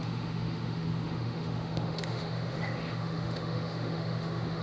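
Steady low electrical-sounding hum with an even hiss underneath, broken only by a few faint small clicks about two seconds in.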